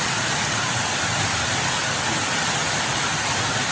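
Heavy rain pouring onto a flooded street: a steady, even hiss of rain and running floodwater.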